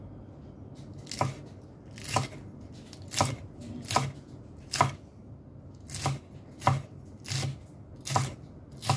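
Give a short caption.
Kitchen knife chopping green chilies on a cutting board.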